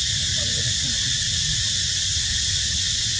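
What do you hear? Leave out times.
Steady, loud, high-pitched drone of an insect chorus in the trees, with a few faint short animal calls now and then.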